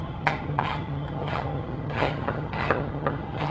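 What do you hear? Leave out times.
Scattered light knocks and rubbing from PVC drain pipe fittings being handled.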